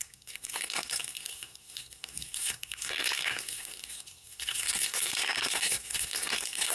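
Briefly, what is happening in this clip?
Clear slime packed with orange jelly balls (Monggle Factory grapefruit candy ball slime) being squeezed, folded and stretched by hand.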